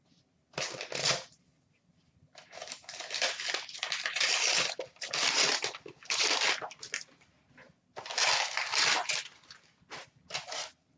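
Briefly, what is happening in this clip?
Metallic gold wrapping paper being torn and crumpled off a cardboard box. The sound comes in irregular bursts.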